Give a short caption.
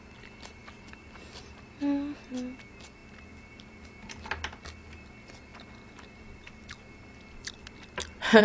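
Close-miked eating sounds from seafood noodle soup: soft chewing and mouth noises.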